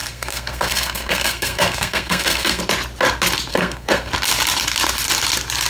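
Cellophane cookie bag crinkling in the hands as a few business cards are slid into it: an irregular run of sharp crackles.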